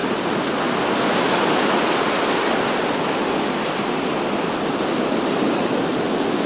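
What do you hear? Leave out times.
Ocean surf breaking and washing up a shell beach: a steady wash of waves that swells a little now and then.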